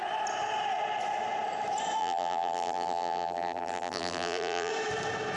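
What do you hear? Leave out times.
Indoor futsal game sounds in an echoing sports hall: the ball thudding on the court floor and players calling out, with abrupt changes where the footage is cut.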